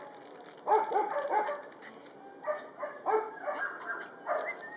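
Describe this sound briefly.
Dog yipping and whining in short, pitched cries that come in quick clusters of two to four.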